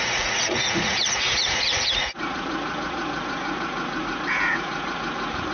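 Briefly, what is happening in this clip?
Many wild birds chirping and calling at once, a busy natural chorus.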